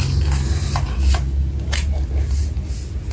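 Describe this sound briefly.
Small foil wrapper crinkling and tearing in short scattered crackles as it is peeled open by hand, over a low steady hum.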